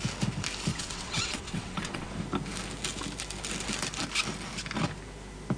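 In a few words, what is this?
wood cutting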